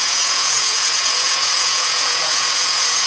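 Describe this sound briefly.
A machine running steadily, an even mechanical noise with a faint constant whine.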